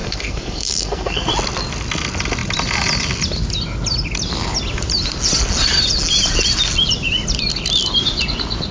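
Small songbirds chirping and singing in short quick phrases, most busily in the middle, over a steady low rumble of wind on the microphone.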